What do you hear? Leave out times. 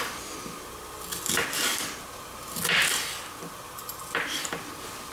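Chef's knife chopping orange bell pepper strips on a cutting board.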